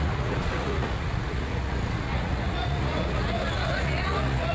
Zhonghua St., Luzhou Dist. - Traditional Market
walking in the Traditional Market, Binaural recordings, Sony PCM D50 + Soundman OKM II